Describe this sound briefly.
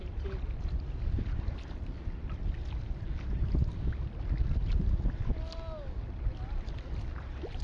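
Wind buffeting the microphone with a heavy, uneven rumble, over water slapping and splashing against a kayak as it is paddled through choppy water.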